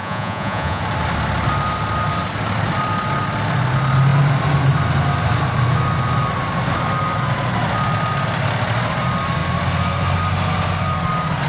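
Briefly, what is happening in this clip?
Fire truck's Detroit Diesel engine pulling away and accelerating, its note rising and falling as it works through the gears.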